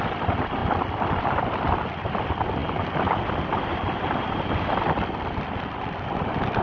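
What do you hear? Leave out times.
Motorcycle on the move, its engine running steadily under heavy wind noise on the microphone.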